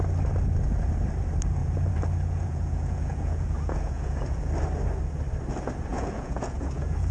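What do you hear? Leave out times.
Ford F-250 pickup's engine running steadily as the truck drives and plows snow, its pitch shifting a few times with engine speed.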